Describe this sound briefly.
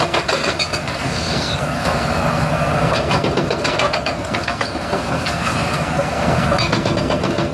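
Hydraulic breaker hammer on a Hitachi ZX350-7 excavator pounding a concrete bridge deck.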